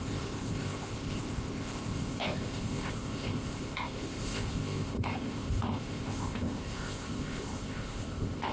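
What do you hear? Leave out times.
A metal wok ladle stirring and scraping a minced-pork sauce around a wok, with a steady sizzle over a low rumble.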